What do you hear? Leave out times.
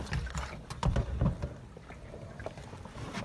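Handling sounds on a wooden fishing boat as a fish is taken off a handline: irregular knocks, taps and rustling.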